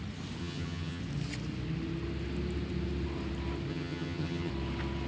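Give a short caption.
The small 12 V electric motors and pumps of a homemade RC cargo ship running.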